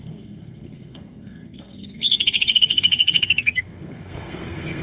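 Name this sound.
leafbird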